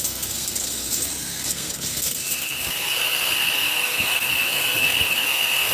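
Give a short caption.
Metalworking in a workshop: a steady hissing noise.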